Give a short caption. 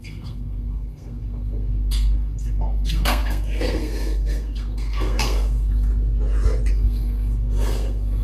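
Eating at a table: metal spoons and chopsticks clink and scrape on ceramic bowls now and then, mixed with brief mouth sounds of eating soup.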